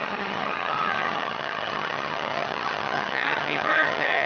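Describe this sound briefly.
A pickup truck towing a parade float rolls slowly past with its engine running, under a steady bed of crowd chatter.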